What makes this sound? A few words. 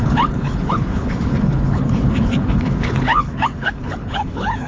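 dog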